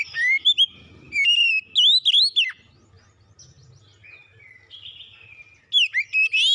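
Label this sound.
magpie-robin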